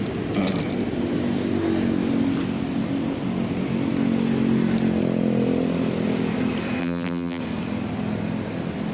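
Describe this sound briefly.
Road traffic.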